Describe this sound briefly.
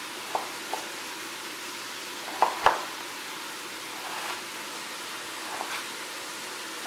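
Chef's knife chopping a peeled potato on a wooden cutting board.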